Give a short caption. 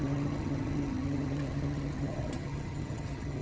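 Trolley bus electric traction motor whining inside the cabin over a steady road rumble.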